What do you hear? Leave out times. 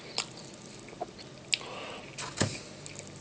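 A person eating barbecue ribs close to the microphone: chewing and biting, with frequent short, irregular clicks and crunches.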